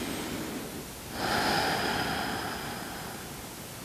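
A slow, deep human breath: a soft inhale, then about a second and a half in a longer, louder exhale that fades away.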